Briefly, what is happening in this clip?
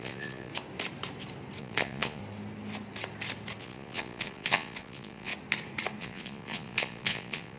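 Divination cards being handled and laid out: a run of light, irregular clicks and taps of card against card.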